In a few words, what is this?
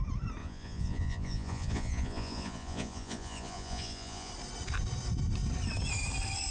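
toy electric car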